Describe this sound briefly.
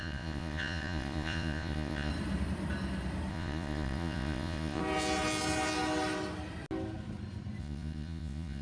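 Diesel freight locomotives rumbling past on the track, with a steady low engine and wheel drone. An approaching locomotive sounds its air horn.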